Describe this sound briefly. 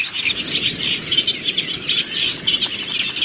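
Dense chorus of high-pitched chirping and peeping bird calls.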